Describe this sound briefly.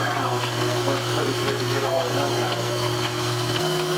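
Bucket milking machine running steadily while it milks a cow: a constant motor hum and hiss from the vacuum system.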